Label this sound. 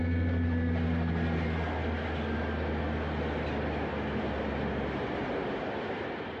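horn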